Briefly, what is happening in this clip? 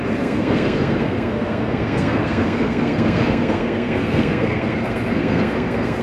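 Double-stack intermodal container cars of a BNSF freight train rolling past: a steady rumble of steel wheels on the rails.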